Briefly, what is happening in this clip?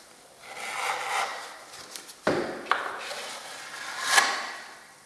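Filler knife spreading and scraping polyfiller along the plaster reveal beside a uPVC window frame: a series of uneven scraping strokes, some starting with a sharp tap.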